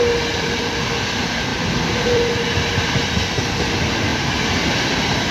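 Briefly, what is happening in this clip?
A Trenitalia Intercity train running along the platform, its coaches' wheels clattering over the rails with brief faint squeals.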